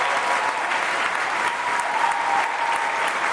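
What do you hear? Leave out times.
Crowd of hockey spectators applauding: a steady patter of many hands clapping.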